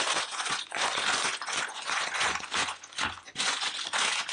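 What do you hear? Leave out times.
Clear plastic wrapper crinkling as it is pulled off and unwrapped from a diamond painting coaster kit.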